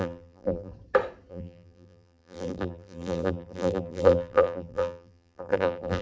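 A spoon scraping the seeds out of a halved, overgrown cucumber: repeated short scrapes, pausing briefly about one and a half seconds in and again near the end.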